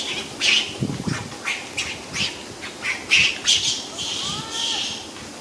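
A rapid, irregular series of short, harsh, high-pitched animal squawks, about a dozen over several seconds, with one longer call a little after four seconds in.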